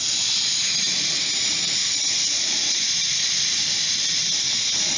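Air hissing steadily out of a tyre valve as the tyre is let down, starting suddenly and staying loud and even.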